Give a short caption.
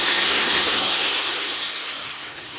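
Hand work at a bench vise: scattered taps and clicks of tools on metal.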